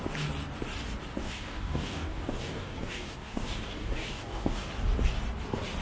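Footsteps of a person walking at a steady pace, about two steps a second, over a low rumble.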